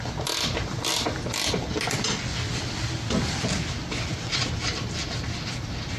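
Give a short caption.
Hand socket ratchet clicking in short runs as it backs off 10 mm nuts at the back of a 3.6L Pentastar V6's intake.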